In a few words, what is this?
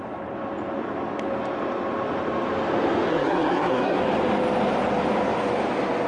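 vehicle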